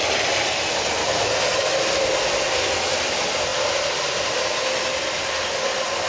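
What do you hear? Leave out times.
Motorized LEGO train running on plastic LEGO track: a steady motor whine that wavers in pitch, with the rolling noise of the wheels on the track.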